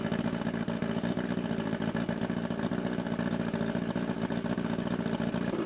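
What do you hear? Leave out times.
1983 Mercury Classic 50 two-stroke outboard running steadily at idle.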